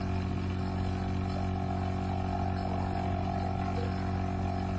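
Steady low electrical hum with a faint even hiss: the background noise of the recording, with no other sound.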